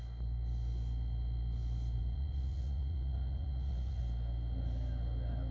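Airbrush compressor running with a steady low hum, while the airbrush hisses in short on-and-off spurts as its trigger is pulled to spray fast black lines.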